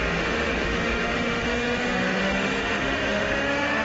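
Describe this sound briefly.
Triumph Street Triple R 675 three-cylinder engine through an unbaffled Arrow exhaust, run hard at high revs: the pitch climbs under acceleration and falls as the throttle is eased for the corners, with a few abrupt pitch steps at the quickshifter gear changes. A steady rush of wind runs underneath.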